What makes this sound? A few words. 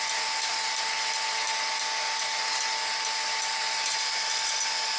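mess tin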